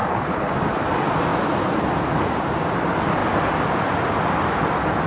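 Steady outdoor beach ambience: an even, unbroken wash of low noise with no distinct events.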